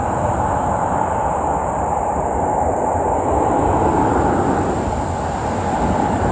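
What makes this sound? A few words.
insects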